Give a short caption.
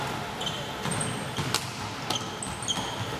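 Volleyball rally on a wooden sports-hall floor: scattered short sneaker squeaks throughout, a few sharp smacks of the ball being hit, and indistinct players' and spectators' voices echoing in the hall.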